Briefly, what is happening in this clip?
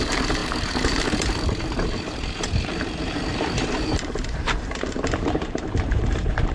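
Canyon Grand Canyon hardtail mountain bike rolling fast over a rough dirt trail: tyres crunching on the loose surface and the bike rattling over bumps in many small irregular clicks.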